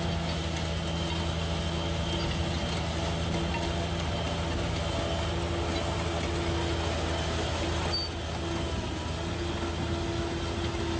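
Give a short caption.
D20P bulldozer's diesel engine running steadily, a deep drone with a higher whine that comes and goes.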